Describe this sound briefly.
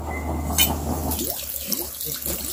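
Water dripping in scattered short plops.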